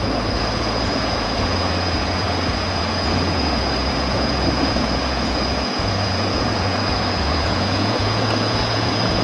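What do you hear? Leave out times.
Forest stream water running and splashing over boulders in small cascades, a steady rushing.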